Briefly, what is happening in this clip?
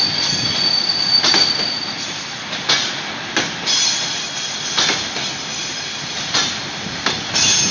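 Freight train of covered sliding-wall wagons rolling past: a steady rumble of wheels with irregular sharp clacks over the rail joints.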